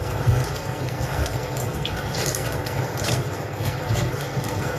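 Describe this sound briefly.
Hand-cranked stainless steel food mill turning as its blade presses fresh tomatoes through the perforated disc: a steady wet churning with a few brief clicks.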